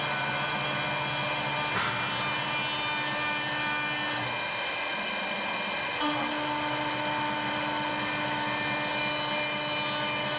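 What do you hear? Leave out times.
Router spindle of a CNC wood lathe with a horizontal spindle, spinning up and cutting spiral twist grooves into a turned wooden baluster: a steady whine.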